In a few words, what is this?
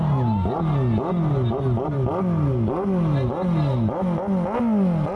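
motorcycle engine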